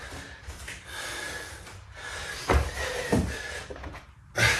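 A man breathing hard mid-way through a set of burpees, with a dull thud about two and a half seconds in as he drops to the floor, and a lighter knock shortly after.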